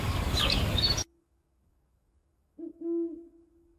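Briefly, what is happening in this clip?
A run of separate animal sounds. First, high peeping chirps from ostrich chicks over a steady noise.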